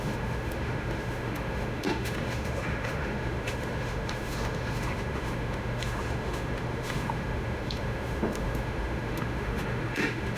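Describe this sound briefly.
Close-up eating of blended ice: soft crunching and chewing of the icy slush, with a few sharp clinks of a metal spoon against the glass bowl.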